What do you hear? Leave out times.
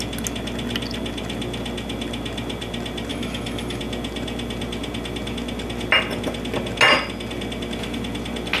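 A steady low hum.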